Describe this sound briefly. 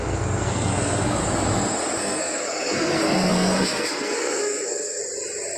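Diesel engines of sugarcane-laden light trucks working hard up a hill.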